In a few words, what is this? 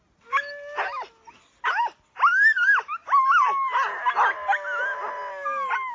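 dog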